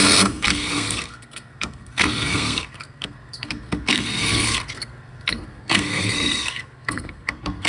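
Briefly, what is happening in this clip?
Cordless power driver spinning the bolts out of an automatic-transmission valve body one after another.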